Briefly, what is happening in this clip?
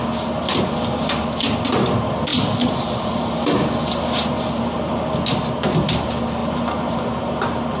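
A hand tool scraping and knocking against a metal galley exhaust hood, in irregular clicks and scrapes, over the steady hum of the kitchen ventilation.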